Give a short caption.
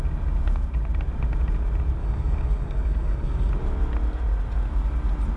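The VFII Commodore Motorsport Edition's 6.2-litre V8 and its road rumble, heard from inside the cabin under hard track driving.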